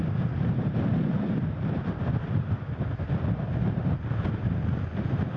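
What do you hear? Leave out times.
Storm wind buffeting the microphone over the steady noise of a very rough sea.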